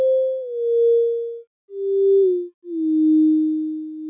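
Ammo 100LA software oscillator playing a pure sine-wave tone like a theremin. Its pitch glides from note to note with portamento, sliding down through several lower notes and starting to rise near the end, while the level swells and fades under the mod wheel. The tone breaks off briefly twice in the middle.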